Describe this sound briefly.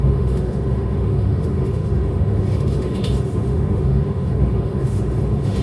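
Steady low background rumble.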